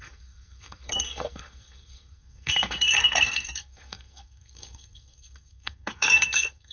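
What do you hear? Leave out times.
Hard objects clinking together with a ringing tone.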